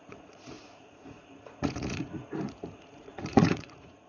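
Handling noise: a few irregular knocks and rustles, the loudest about three and a half seconds in, over a faint steady hiss.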